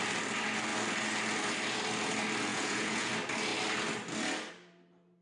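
Cordless drill running hard against a steel frame for about three and a half seconds, stopping briefly, running again for about a second, then winding down.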